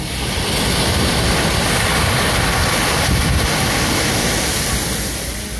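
Small sea waves breaking on a sandy beach: a hiss of surf that swells about half a second in, as the wash runs up the sand, and eases off again near the end.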